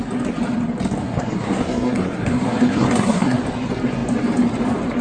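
A steady mechanical drone: an even rumbling noise with a constant low hum running under it.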